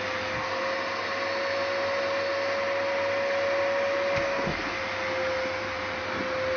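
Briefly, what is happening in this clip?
Vacuum cleaner running with a steady high whine, its hose nozzle sucking a lace thong off a tile floor.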